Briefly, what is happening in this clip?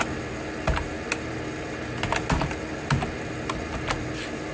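Computer keyboard typing: irregular single key clicks and short runs of keystrokes.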